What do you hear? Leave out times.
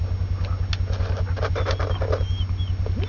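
ATV engine idling with a steady low throb while the quad is manhandled over rocks, with a few sharp knocks.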